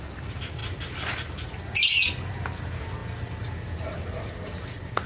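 Steady, evenly pulsing high insect trill, with one loud short chirp about two seconds in and a single sharp click near the end.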